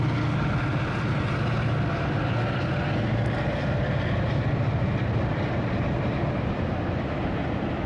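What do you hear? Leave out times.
EMD SD50 and SD40-3 diesel-electric locomotives pulling a freight train past, their two-stroke diesel engines running with a low, steady drone.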